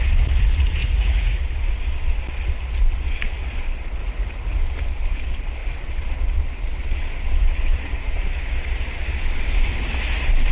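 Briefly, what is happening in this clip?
Steady rush of class 2 whitewater rapids heard from a kayak in the current, under heavy wind rumble on the microphone, with a few sharp splashes from the paddle.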